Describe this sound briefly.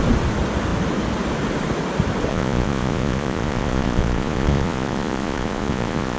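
Steady rush of a fast-flowing creek, with wind buffeting the microphone.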